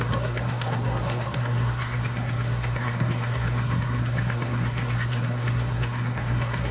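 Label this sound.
pool pump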